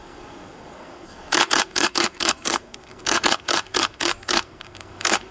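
Camera shutter firing in continuous bursts: two runs of six quick clicks at about four frames a second, then a single click.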